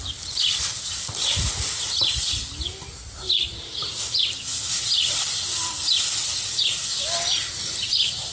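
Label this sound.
bird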